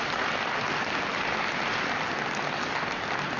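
Audience applauding steadily, a dense even patter of many hands clapping.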